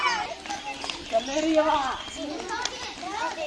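Children playing, their voices calling and chattering faintly over one another, several at once.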